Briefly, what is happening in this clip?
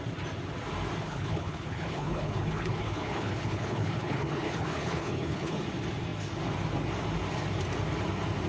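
Steady engine and road noise heard from inside a minibus (matatu) as it moves slowly through city traffic, with voices in the background.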